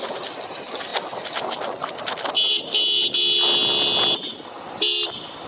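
Motorcycle horn honking while riding: one long honk of nearly two seconds about two seconds in, then a short honk, over steady wind and road noise from the moving bike. A loud burst of noise comes near the end.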